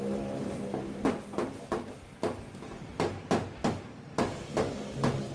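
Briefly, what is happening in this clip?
Hammer blows on the sheet-metal bed side of a pickup truck, struck from behind the panel to knock out a dent.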